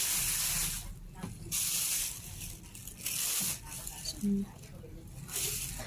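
Plastic garbage bag crinkling and rustling in several short bursts as hands smooth it out and lay handfuls of mung bean sprouts on it.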